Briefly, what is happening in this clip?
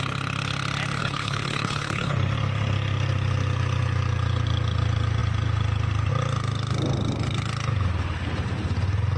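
A small single-cylinder motorcycle engine, the Kawasaki Boxer's, running steadily as the bike cruises along the road.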